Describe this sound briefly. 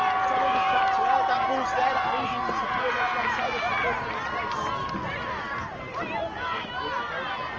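Many voices calling and shouting over one another, players and spectators at a youth soccer game, with no single clear words. A few of the calls are drawn out and held.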